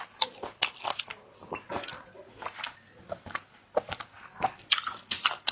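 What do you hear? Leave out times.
Close-miked chewing of fatty, tendon-streaked beef snack pieces, with many sharp, wet crunching clicks.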